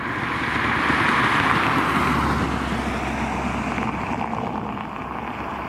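Jet engines of an airliner taxiing past at an airport: a steady hiss that swells over about two seconds and then slowly fades, with a low rumble underneath in the middle.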